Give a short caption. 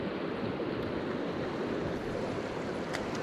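Shallow mountain river running over rocks, a steady rush of water.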